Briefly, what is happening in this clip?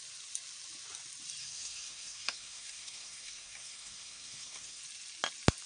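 Eggs frying in oil in a steel kadai: a steady sizzling hiss.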